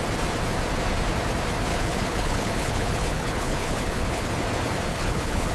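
Steady, even rushing noise of factory machinery on a salt processing line, with no distinct rhythm, tone or knocks.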